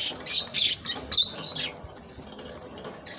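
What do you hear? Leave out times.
A small flock of budgerigars chattering in short, high chirps and warbles.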